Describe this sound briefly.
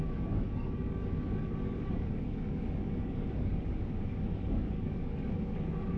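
New Holland CR 5.85 combine harvester running under load while harvesting, heard from inside the cab: a steady deep drone of engine and threshing machinery with faint steady whines above it.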